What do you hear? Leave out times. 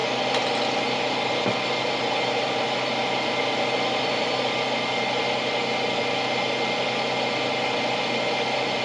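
A steady mechanical hum, like a small motor running, made of many fixed tones with no change in pitch or level.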